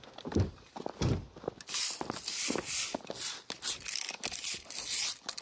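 Close handling noise: a few knocks and thumps, then from about two seconds in a stretch of rustling and scuffling that dies down near the end.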